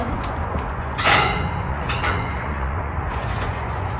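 Dry maple wood chips rattling on the grate and charcoal of an offset smoker's steel side firebox as they are spread by hand, and the firebox lid being shut. Two brief scraping rattles come about a second and two seconds in, over a steady low rumble.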